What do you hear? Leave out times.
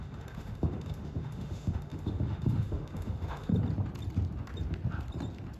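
Hoofbeats of a ridden grey horse moving briskly over the sand footing of an indoor arena: a steady run of dull, low thuds.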